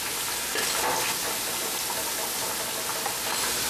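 Hot oil sizzling steadily around potato vermicelli cutlets deep-frying in a kadai, with a few light clinks of a steel slotted spoon against the pan about a second in and near the end as the browned, crispy cutlets are lifted out.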